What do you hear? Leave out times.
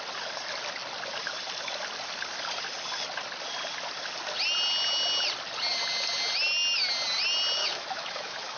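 Water trickling steadily into a garden pond.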